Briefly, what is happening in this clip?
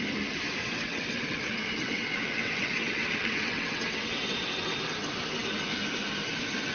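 N gauge model train running on the layout: a steady hiss of the small motor and wheels on track.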